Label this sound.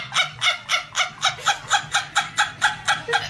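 cry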